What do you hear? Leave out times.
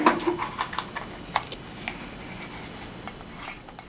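Hands handling plastic parts: a Moticam microscope camera and a clear plastic macro tube being fitted together.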